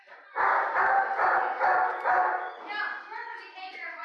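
A dog barking about six times in quick succession, loud, then quieter sounds near the end.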